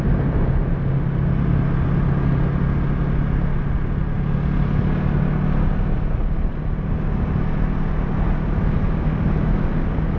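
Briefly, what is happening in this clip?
Yamaha YZF-R3's parallel-twin engine running at a steady cruise, with its low hum holding an even pitch. Wind rushes over the microphone throughout.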